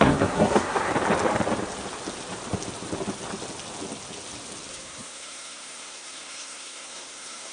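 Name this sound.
thunderstorm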